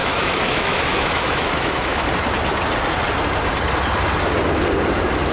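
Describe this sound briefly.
Passenger train running along an elevated railway viaduct.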